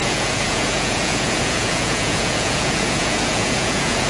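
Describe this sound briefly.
WashTec automatic car wash running.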